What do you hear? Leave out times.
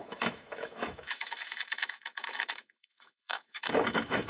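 Hand tools clicking and rattling against the screws of a car's plastic wheel-arch liner as they are undone with a Torx screwdriver.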